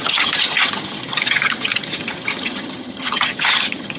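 Small zip-lock plastic baggies filled with diamond-painting drills crinkling and crackling as they are handled, in three short bursts.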